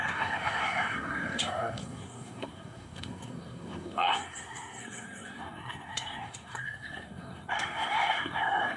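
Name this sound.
rooster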